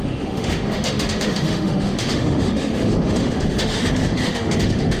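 A heavy vehicle rumbling past with a dense rattling clatter, getting louder over the first few seconds.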